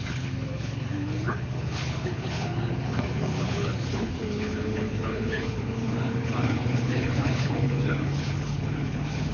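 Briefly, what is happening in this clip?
A single-deck service bus's engine and drivetrain, heard from inside the passenger cabin as the bus pulls away and accelerates.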